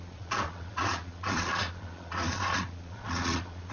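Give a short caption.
Graphite pencil sketching on a stretched canvas: a run of faint, irregular scratchy strokes as a loose outline is drawn.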